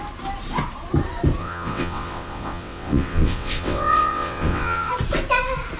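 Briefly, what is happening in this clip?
A utensil stirring thick hot-process soap batter in an electric roaster pan, giving irregular soft knocks and scrapes against the pan, with a child's voice faintly in the background.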